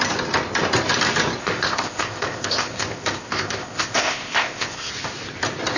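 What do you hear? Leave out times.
Homemade bevel-gear pedal-drive gearbox turned by hand at its pedal cranks, the steel gears giving a fast, irregular clatter of clicks and knocks.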